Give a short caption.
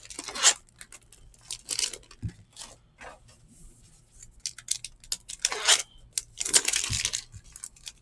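Baseball card pack wrappers being torn open and crinkled, in irregular bursts of rustling, alternating with the cards being flipped and slid against one another.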